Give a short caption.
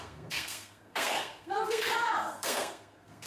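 Hands clapping out a clapping game.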